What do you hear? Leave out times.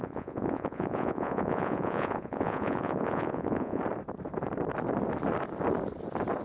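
Wind buffeting a head-mounted camera microphone, with the hoofbeats of the ridden horse carrying it running underneath.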